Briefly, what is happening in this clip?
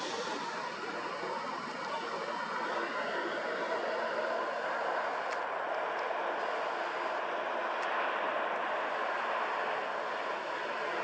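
Steady noise of road traffic, with a few faint clicks scattered through it.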